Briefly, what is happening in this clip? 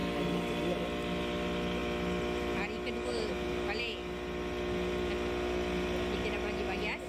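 A small boat's engine running at speed under way.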